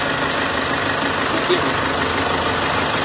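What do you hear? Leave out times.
An engine idling steadily.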